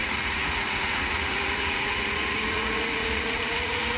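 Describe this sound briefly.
Honda CBR600RR inline-four sport bike running at road speed, heard from a camera mounted on the bike: a loud, steady rush of wind and road noise over the engine's hum.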